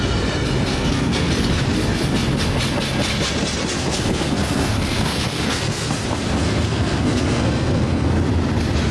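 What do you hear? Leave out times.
Norfolk Southern double-stack intermodal train passing close at speed: a steady, loud rumble of steel wheels on rail, with a continuous clickety-clack as the wheels cross rail joints.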